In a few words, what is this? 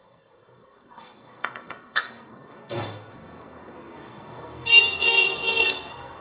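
car horn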